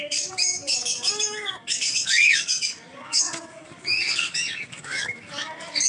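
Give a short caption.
Aviary birds chirping and squawking: many short calls overlapping throughout, several of them quick rising-and-falling notes.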